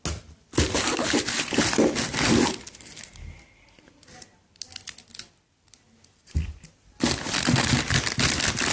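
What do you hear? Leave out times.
Plastic wrapping crinkling and rustling in bursts, with short pauses, as bagged fireworks are handled and lifted out of a cardboard box.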